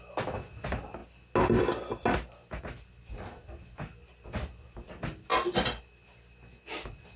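Mashed potatoes being spooned onto a sandwich on a plate: a string of short clinks and knocks of a utensil against dishes, loudest about one and a half seconds in.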